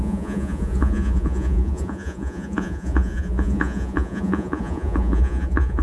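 Pen writing on a notebook page: a quick, irregular run of short scratching strokes, over a low steady hum.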